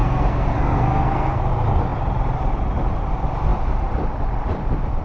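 Royal Enfield Himalayan's single-cylinder engine running at low speed in slow, heavy traffic, with other road vehicles around it. The sound cuts off abruptly right at the end.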